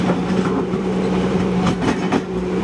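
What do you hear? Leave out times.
Ditch Witch SK900 mini skid steer's engine running steadily as it digs.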